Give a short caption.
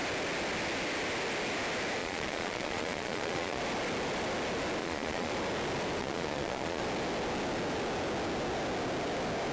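AeroTech L900DM rocket motor firing at liftoff, heard from a camera riding on the rocket, giving way to a steady rush of air past the airframe during the climb, with a faint tone slowly falling in pitch as the rocket slows.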